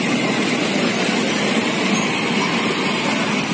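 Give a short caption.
Battery-powered children's ride-on toy car driving, a steady drone from its electric motor and plastic wheels rolling on asphalt.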